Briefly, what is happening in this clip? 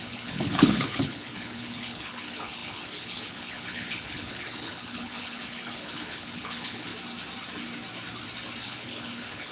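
Kittens scuffling in a cardboard box: a few short bursts of scratching and thumps on the cardboard stand out from a steady rushing background noise.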